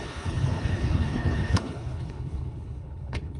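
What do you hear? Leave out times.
Pickup truck cabin while driving.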